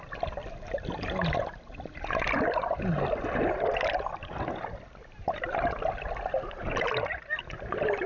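Water sloshing and gurgling around a waterproof camera held just under the surface, coming in uneven surges every second or two as the water churns and bubbles against the lens.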